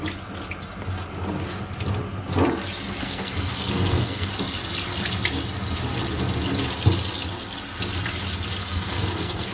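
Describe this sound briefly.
Water from a kitchen tap running into a stainless steel sink while a cut eel is rinsed by hand.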